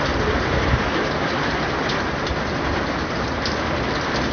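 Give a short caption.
Steady rain falling on garden plants and the ground around them: an even, unbroken hiss of many drops that holds at the same strength throughout.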